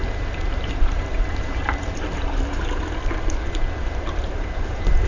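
Salt brine poured in a steady stream from a stainless steel jug into a large glass jar of vegetables.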